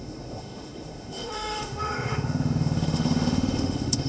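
Street traffic: a vehicle horn sounds once, for about a second, about one and a half seconds in, then a motor vehicle engine passes close, growing louder over the second half.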